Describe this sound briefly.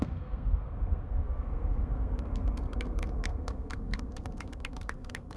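Wide starmine fireworks finale.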